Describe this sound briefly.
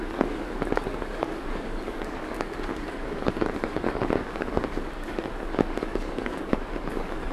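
Steady rain falling, with many individual drops ticking close by.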